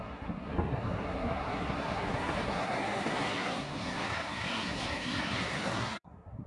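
SNCF TGV high-speed train passing close beneath at speed: a loud, steady rush of wheel, rail and air noise that swells about a second in and holds. It cuts off suddenly near the end, leaving a much quieter low rumble.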